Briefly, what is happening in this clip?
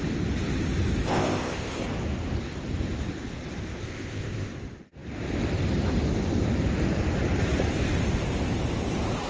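Ocean surf breaking and washing up a sandy beach, with wind buffeting the microphone.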